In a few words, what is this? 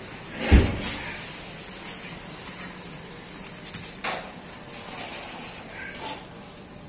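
ambience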